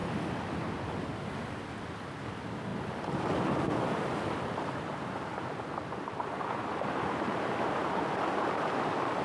Madeira, Coast below ER101 /Camino dos Poios, Portugal - Waves on pebble-beach
Recorded with a Sound Devices 702 field recorder and a modified Crown - SASS setup incorporating two Sennheiser mkh 20 microphones.
3 September 2011, 17:57